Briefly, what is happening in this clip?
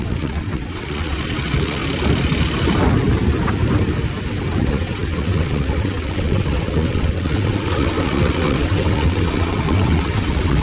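Motorcycle riding along at speed, wind buffeting the microphone in loud, uneven gusts over the engine's running.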